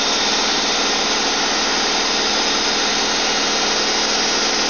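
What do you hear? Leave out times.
Miele Grandiosa T washing machine in its final spin at 1500 rpm, loaded with towels and a bath mat: a steady high-speed whir of drum and motor with a faint whine.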